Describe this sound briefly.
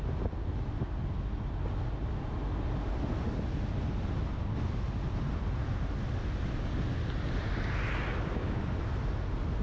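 Steady wind and road noise from a car driving at speed, wind buffeting the microphone, with a deep constant rush.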